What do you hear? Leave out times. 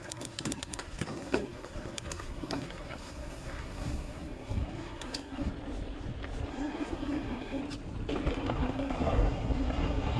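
Hardtail mountain bike riding a dirt trail.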